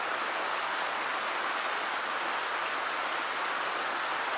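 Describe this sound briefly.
Steady rain falling on wet concrete ground, an even hiss.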